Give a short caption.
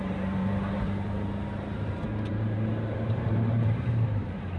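Car engine and tyre noise heard from inside the cabin while cruising on a motorway: a steady low drone that shifts slightly in pitch now and then.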